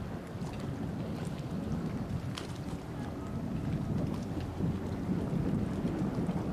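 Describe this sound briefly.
Sea-Doo RXT personal watercraft running at speed on open water, heard from a distance as a steady rumble mixed with wind on the microphone.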